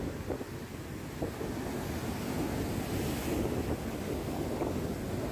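Rough storm surf breaking on a pebble beach against a seawall: a steady, heavy wash of waves, with wind buffeting the microphone.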